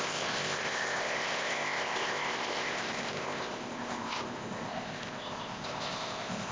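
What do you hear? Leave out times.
Container truck (tractor unit pulling a loaded 40-ft box trailer) running past at low speed and pulling away.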